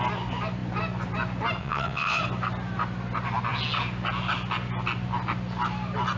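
A flock of birds calling, with many short overlapping calls that are loudest about two seconds in, over a steady low hum.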